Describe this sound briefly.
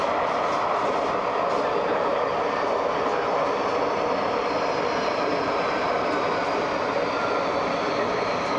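Bombardier Flexity 2 light rail tram running along its track, heard from inside near the driver's cab: a steady rumble of wheels and drive.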